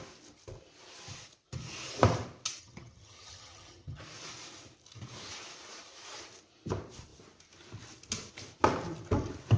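Hands kneading and pressing semolina dough in a wooden bowl: irregular rubbing and scraping of dough and palms on the wood, with a few dull knocks as the dough is pressed down.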